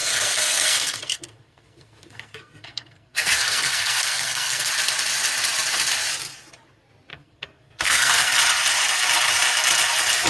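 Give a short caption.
Power screwdriver backing screws out of the printer's gearbox frame.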